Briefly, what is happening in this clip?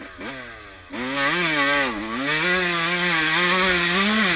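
Suzuki RM144 two-stroke motocross bike engine ridden hard, revs climbing and falling as the throttle is opened and shut through the gears, with quieter off-throttle lulls between bursts. Heard from the rider's helmet.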